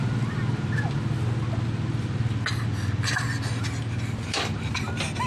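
A steady low hum with a few sharp clicks about two and a half to four and a half seconds in, and a brief faint whimper from a puppy near the end.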